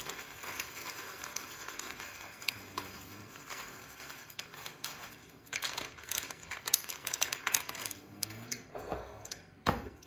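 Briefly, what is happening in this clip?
Kitchen handling sounds: irregular clinks and knocks of dishes and utensils, with the crinkle of a plastic bag of shredded cheese being cut open and handled.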